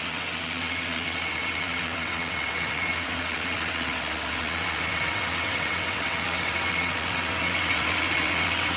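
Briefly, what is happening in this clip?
Diesel engine of a loaded Mitsubishi truck running steadily, growing gradually louder as the truck draws near on a muddy dirt road.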